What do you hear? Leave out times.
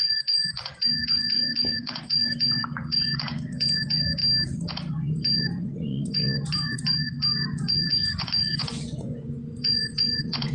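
Facemoji phone keyboard's keypress sound.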